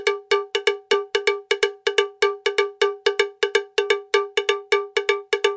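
A struck, bell-like percussive tone repeated rapidly and steadily, about five strikes a second, each at the same pitch.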